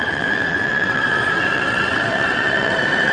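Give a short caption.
EF510 electric locomotive hauling the Cassiopeia sleeper train, starting away from the station at low speed and slowly coming closer.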